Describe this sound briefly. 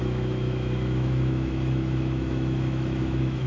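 Outboard motor pushing a jon boat at a steady cruising speed.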